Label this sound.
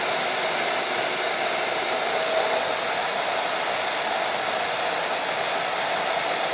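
hair dryer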